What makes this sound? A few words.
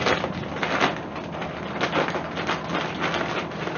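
plastic bag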